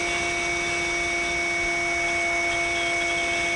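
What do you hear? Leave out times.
Electric motor and propeller of a Multiplex FunCub RC model plane, recorded by its onboard camera: a steady whine over rushing air noise.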